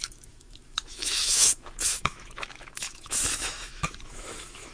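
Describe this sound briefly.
Close-miked eating of Toowoomba spaghetti.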